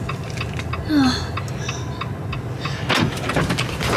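Steady low rumble inside a car, with a sharp knock about three seconds in, a softer one just after, and light clicks and rustles around them.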